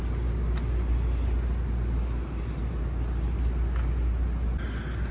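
Steady low hum and rumble of a large indoor showroom's background noise, with a faint click about half a second in and another about three and a half seconds in.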